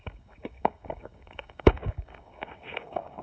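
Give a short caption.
Crackling and irregular popping clicks from a rain-soaked phone microphone, with water in the microphone distorting the audio.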